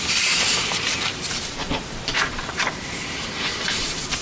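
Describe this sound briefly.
A sheet of paper being folded and creased by hand into a paper airplane: irregular rustling and crinkling, with sharp little snaps and swishes as fingers press and run along the folds.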